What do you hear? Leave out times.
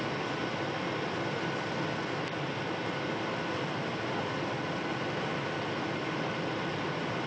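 Steady cabin noise of a Boeing 737-800 in the climb after takeoff: the CFM56-7B turbofan engines and rushing air, heard from inside the cabin by the wing, with a faint steady high whine running through it.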